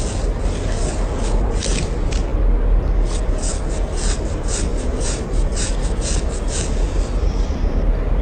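A string of short, soft scratchy sounds, a few a second and irregular, from a wombat being handled close up, over a low steady hum.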